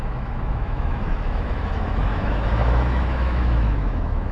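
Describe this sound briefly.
Road traffic noise: a steady low rumble.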